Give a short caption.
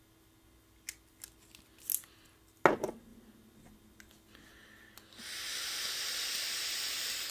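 Small clicks.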